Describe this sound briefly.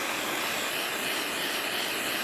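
Handheld jeweller's soldering torch burning with a steady flame hiss, heating a silver ring on a charcoal block to flow hard solder paste and join the bezel.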